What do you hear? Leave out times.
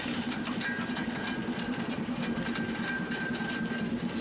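Old city bus heard as if riding inside: a steady engine drone with a busy rattle of clicks and clinks throughout.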